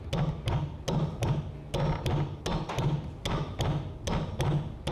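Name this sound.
torque wrench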